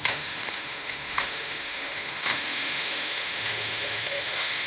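Mantis shrimp being dropped into hot oil with garlic and onion in a frying pan, sizzling; the sizzle gets louder about two seconds in.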